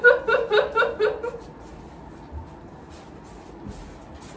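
A woman laughing in a quick run of about six 'ha' pulses that fades out within the first second and a half. Then quiet room sound with faint rustles and a light click near the end.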